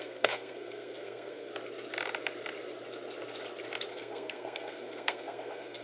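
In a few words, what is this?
laptop handling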